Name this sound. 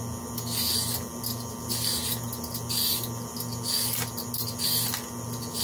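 carrot prep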